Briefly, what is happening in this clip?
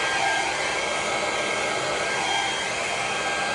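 Hand-held hair dryer blowing continuously, pushing wet acrylic paint across a canvas: a steady rush of air with a high motor whine, its tone wavering slowly as it moves.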